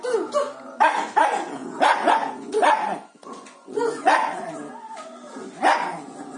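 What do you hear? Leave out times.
Dog barking repeatedly: a dozen or so short, sharp barks in quick clusters.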